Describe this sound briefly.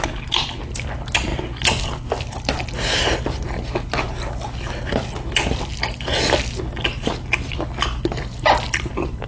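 A person chewing and biting food close to the microphone: irregular wet smacking clicks and short crunches, over a steady low hum.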